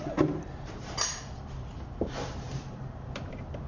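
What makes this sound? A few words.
pliers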